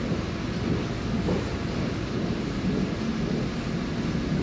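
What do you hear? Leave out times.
Seoul Subway Line 4 electric train heard from inside the car while running: a steady rumble of wheels on rails.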